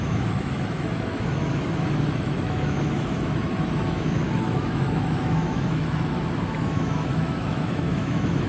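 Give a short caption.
Steady outdoor background rumble.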